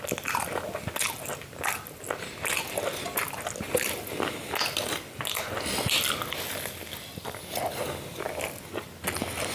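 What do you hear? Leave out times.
Close-miked eating: a person chewing, biting and crunching food, with irregular wet mouth clicks and smacks and one louder snap late on.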